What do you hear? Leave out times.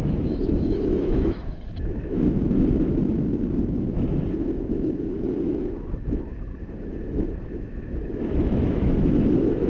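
Wind buffeting the camera microphone in the airflow of a tandem paraglider in flight.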